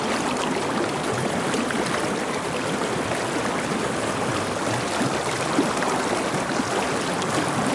Pont en Royan la cascade blanche - leau
à 50 m de la cascade blanche l'eau poursuit son chemin au travers de branches et rochers qui tentent de lui faire obstacle
50 m from the white waterfall the water continues its way through branches and rocks that try to obstruct it